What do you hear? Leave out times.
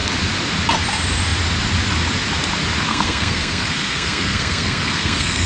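Steady rush of flowing river water.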